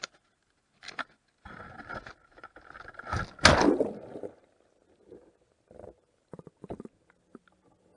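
Underwater action camera on a crab trap going into seawater: splashing and a rush of bubbles, loudest about three and a half seconds in. After that come scattered short knocks and clicks picked up underwater.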